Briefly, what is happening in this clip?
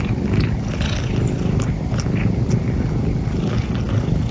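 Domestic cats purring, a steady low rumble, while a young tabby suckles and is groomed by an older grey-and-white cat. Faint soft clicks from licking and suckling sit over the purr.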